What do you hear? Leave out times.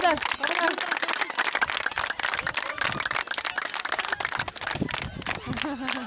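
A group of children clapping their hands, fast and unevenly, with many children's voices calling out over the claps.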